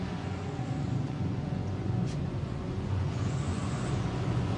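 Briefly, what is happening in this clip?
Yamaha Mio i scooter engine running on the stand with its CVT belt drive uncovered, a steady low hum throughout.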